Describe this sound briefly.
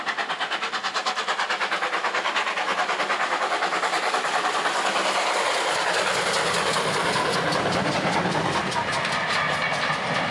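GWR steam railmotor No.93 running with its auto trailer. Its exhaust beats in a quick, even rhythm, with steam hissing and the coaches' wheels clicking over the rail joints.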